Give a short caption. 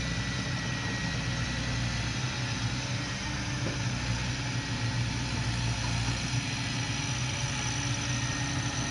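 Komatsu D31P crawler bulldozer's diesel engine running steadily as it works the soil, with a thin high whine over the low engine drone.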